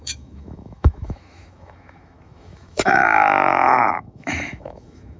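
A man's loud, drawn-out throaty vocal sound lasting a little over a second, past the middle, starting with a sharp click. A dull thump comes about half a second in.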